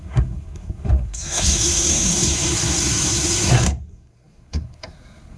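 Cordless drill/driver running steadily at one speed for a little over two seconds, driving a screw into the plastic center console trim, then stopping suddenly. A few light knocks from handling come before and after.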